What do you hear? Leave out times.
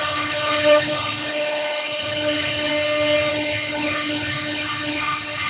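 CNC router spindle running at speed while its carving bit cuts into teak, a steady high whine with a row of overtones over a rough cutting hiss.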